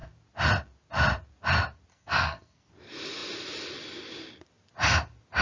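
A person panting: a run of short, sharp breaths about two a second, one slower, longer breath in the middle, then more short pants. This is the panting breath used with little pushes while the baby's head is delivered in labour.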